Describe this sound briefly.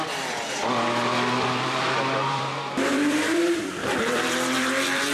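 Air-cooled flat-six engines of classic Porsche 911 rally cars, revving hard one car after another. The pitch climbs as each car accelerates and drops with quick blips as it shifts down. The sound switches abruptly from car to car several times.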